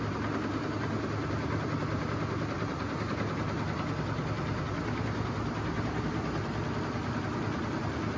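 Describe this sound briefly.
Multi-head Tajima embroidery machine running steadily while stitching.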